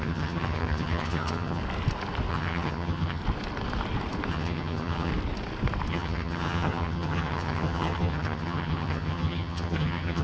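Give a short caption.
Wind buffeting the microphone during a mountain-bike ride, over the steady rumble of knobbly tyres rolling on a dirt and gravel trail and the bike's frequent small rattles and knocks over bumps.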